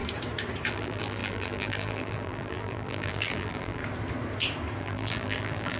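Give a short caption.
Dogs' claws ticking and tapping on a vinyl floor as a puppy and two small dogs walk about and sniff each other, in many short, irregular clicks over a steady low hum.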